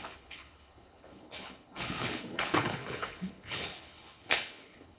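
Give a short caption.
Handling noise from a Samsung UE32ES6340 flat-screen TV being lifted and stood upright on its metal stand on a workbench: irregular knocks, scrapes and rustling.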